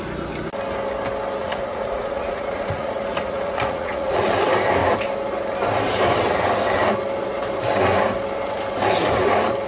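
Stainless-steel electric juicer running with a steady whine, grinding fruit pressed down its chute in several rasping bursts as it juices oranges. The motor cuts off near the end, followed by a few sharp clicks.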